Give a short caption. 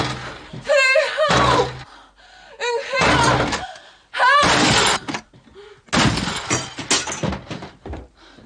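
Heavy blows against a locked wooden plank door, four loud crashes as it is forced open, among high-pitched muffled cries from a gagged woman and a man shouting.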